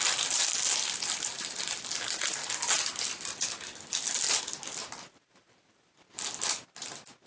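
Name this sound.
candy wrapper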